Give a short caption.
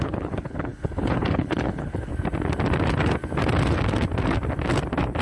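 Loud wind buffeting on the microphone of a camera carried in a moving vehicle: a gusty rumble that rises and falls, with the vehicle's travel noise underneath.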